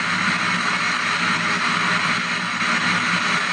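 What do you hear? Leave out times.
P-SB7 spirit box sweeping down the FM band in reverse-sweep mode: a steady hiss of radio static chopped by the rapid station-to-station scan.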